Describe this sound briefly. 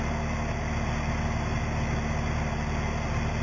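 Cessna 172's piston engine and propeller droning steadily in flight, with wind rushing over the strut-mounted camera.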